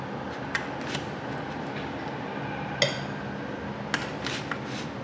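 Metal spoon clinking against a ceramic bowl and a plastic takeout container while eating: about six light clicks, the loudest about two and a half seconds in with a brief ring. A steady low hum runs underneath.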